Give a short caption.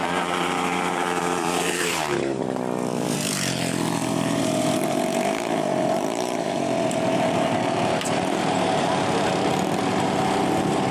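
Racing motorcycle engine running hard at high revs, its pitch dipping and climbing back up several times.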